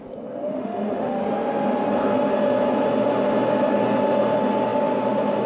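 EcoFlow DELTA mini portable power station's cooling fans spinning up under a heavy load of nearly 1400 W from an electric kettle, building over about two seconds to a steady whooshing hum with a faint whine.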